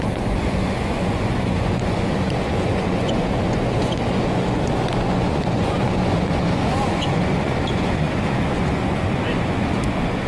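Wind rumbling on the microphone with a steady low hum underneath, broken by sharp knocks every second or so from a basketball bouncing on a concrete court.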